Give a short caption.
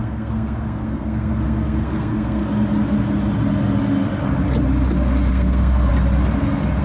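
A steady low mechanical hum.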